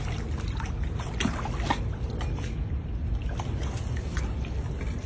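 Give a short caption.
Shallow pond water lapping and trickling as an alligator moves at the surface, with scattered small drips and ticks over a steady low rumble.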